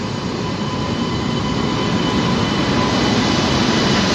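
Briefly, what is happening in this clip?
WAP-7 electric locomotive pulling an express out of a station, growing steadily louder as it draws level and passes. The passenger coaches follow, their wheels clicking irregularly over the rail joints.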